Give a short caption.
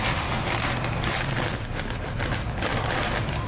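Coarse rock salt pouring from a bag into a plastic container: a steady hiss of falling grains with irregular sharp ticks as they land.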